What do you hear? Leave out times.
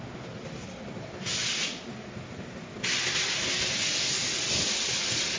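Two bursts of spray hissing during brake work.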